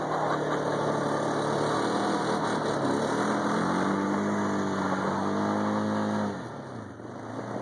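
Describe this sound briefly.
A quad (ATV) engine running under throttle while it is ridden through snow.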